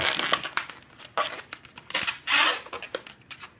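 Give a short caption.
Latex twisting balloon squeaking and rubbing against dry hands as it is twisted, in several short bursts with quieter gaps between.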